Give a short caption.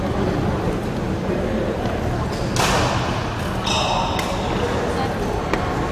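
Badminton doubles play on a hardwood gym court: sharp racket strikes on the shuttlecock and short, high sneaker squeaks on the floor.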